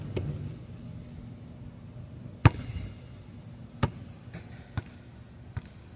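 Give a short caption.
Basketball striking the backboard and rim of a portable hoop.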